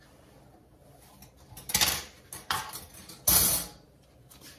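Brief handling noises of kitchen items on a countertop: three short scrapes or clatters, about two, three and three and a half seconds in, the last the loudest.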